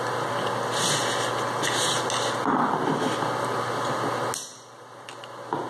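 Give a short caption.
Scattered clicks and knocks of a screwdriver and hands handling a Mitsubishi M000T20873 starter motor's metal housing.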